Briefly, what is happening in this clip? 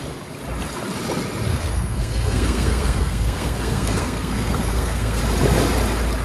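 Strong wind gusting over the microphone with a low rumble, and small waves washing in and out on a pebbly lakeshore in slow swells.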